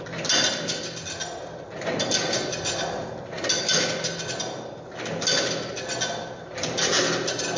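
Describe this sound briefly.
Cable-pulley machine working through repeated pulls.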